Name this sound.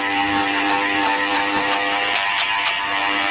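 hair clippers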